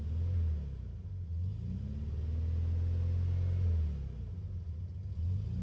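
A 1972 VW Beetle's air-cooled flat-four, just started cold and heard from inside the cabin, is revved up and let back down three times, the middle rev held for about two seconds. It runs smoothly without shaking or misfiring now that its ignition faults are fixed.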